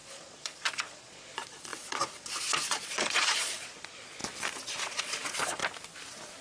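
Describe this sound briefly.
Paper leaflets, an instruction manual and a cardboard kit box being handled: rustling, page flipping and light taps.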